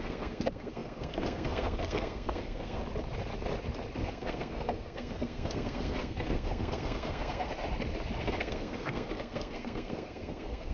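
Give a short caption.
Wind rushing over the camera microphone as a hardtail cross-country mountain bike rides over rough, wet trail, with a steady stream of small rattles and knocks from the bike.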